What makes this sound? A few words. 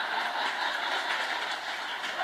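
audience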